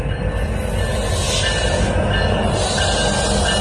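Freight train led by Norfolk Southern and BNSF diesel locomotives approaching on the main line: a steady low rumble that grows louder, with a faint high squeal of wheels on the rails.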